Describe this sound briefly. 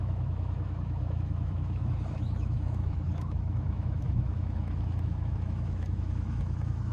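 Boat motor running at a steady speed, a low hum under a rushing wash of water.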